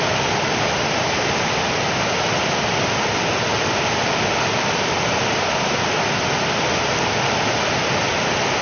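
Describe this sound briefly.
Shallow river water flowing over a gravel bed, a steady, even rushing babble.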